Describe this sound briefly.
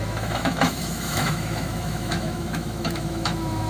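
Diesel engine of a JCB 3DX backhoe loader running steadily while it works.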